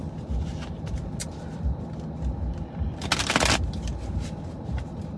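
A tarot deck being shuffled by hand: light repeated card taps and rustles, with a brief louder flurry of card noise about three seconds in.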